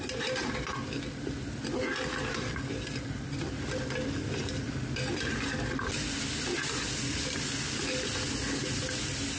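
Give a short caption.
Perforated metal skimmer scraping and clinking against a metal pot as mutton pieces are stirred, in repeated strokes.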